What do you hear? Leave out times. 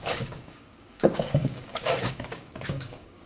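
Cats scrabbling and bumping about in a cardboard box.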